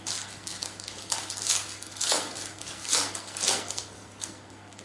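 Foil wrapper of a trading-card pack crinkling and tearing as it is ripped open by hand, a series of short rustling crackles, loudest in the middle stretch.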